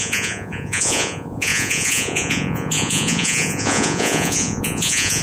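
Kitchen scissors snipping fresh coriander leaves: an irregular run of short, sharp snips, a few each second.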